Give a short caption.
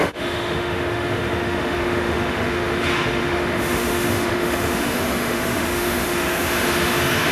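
Web slitting machine running: a steady machine hum with a couple of constant tones over a rushing noise, and a few light clicks and knocks scattered through it.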